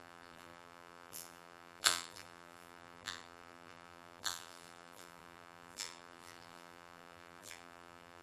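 Metal fork and knife clinking and scraping against a plate while cutting food: a handful of sharp, separate clinks, the loudest about one and a half seconds in.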